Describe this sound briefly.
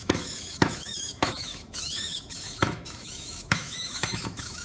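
Self-solving Rubik's cube turning its own faces.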